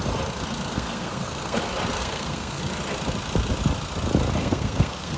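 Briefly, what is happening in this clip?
A demolition excavator's diesel engine runs steadily, with occasional sharp knocks as it works the rubble.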